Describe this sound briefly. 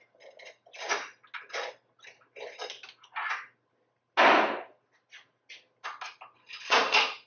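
Irregular metal-on-metal clanks, knocks and clicks as lathe accessories are handled: the safe drive is taken out of the headstock and a four-jaw chuck is mounted on the spindle.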